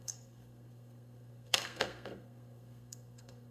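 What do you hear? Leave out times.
Metal clicks and taps from a valve spring compressor and valve keepers on a Datsun L26 cylinder head, as a spring is compressed and the keepers are picked out.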